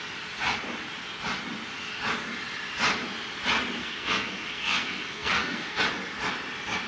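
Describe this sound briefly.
WD 2-8-0 steam locomotive 90733 working a train: a rhythmic chuffing exhaust over a steady hiss of steam. The beats start faint and come louder and closer together as the engine approaches.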